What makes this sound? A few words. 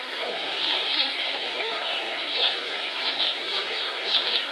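tahr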